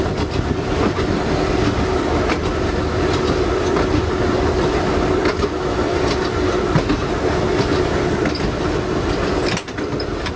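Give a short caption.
Seaton Tramway's narrow-gauge (838 mm) electric tram running along the track, heard from the driver's cab: a steady motor hum over the rumble and clack of the wheels on the rails.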